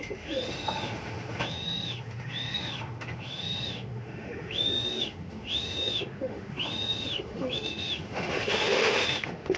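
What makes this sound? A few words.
whistle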